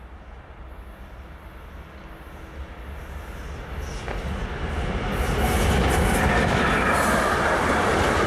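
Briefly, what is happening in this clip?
Freight train of container wagons approaching and passing at speed.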